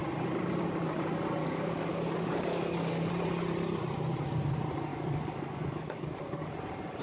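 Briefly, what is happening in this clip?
Motorcycle engine running while riding, its note shifting as the speed changes, with road noise.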